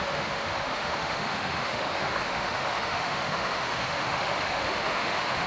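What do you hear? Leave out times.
Steady splashing hiss of many arching fountain jets falling into the water of a basin.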